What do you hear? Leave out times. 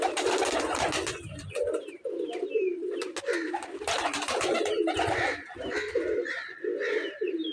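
A flock of domestic pigeons cooing almost without pause in overlapping low, pulsing calls. Several short, loud bursts of noise are heard.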